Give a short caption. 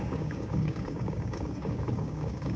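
Heavy rain falling steadily in a thunderstorm, an even rushing sound with no breaks.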